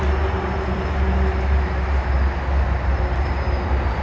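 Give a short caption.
Heavy truck diesel engine running steadily at idle, a continuous low rumble, here the Kenworth T880's Paccar MX-13 powering the crane; faint scattered ticks over it.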